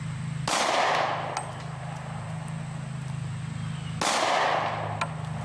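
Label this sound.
handgun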